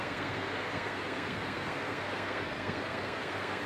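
Steady, even background hiss of room noise.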